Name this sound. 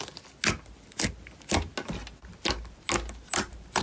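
slime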